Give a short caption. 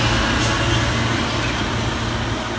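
NJ Transit Arrow III electric multiple-unit train running past and away, its rumble and a steady whine fading as it recedes.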